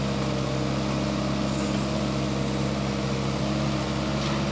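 Kubota KX161 mini excavator's diesel engine running steadily under load as the machine digs and lifts a bucket of soil.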